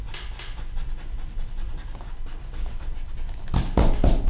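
Pen-style stick eraser rubbing back and forth on paper, erasing pencil guidelines, with a few sharper knocks near the end.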